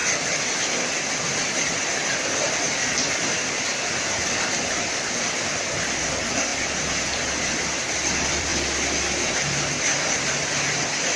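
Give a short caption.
Heavy tropical downpour.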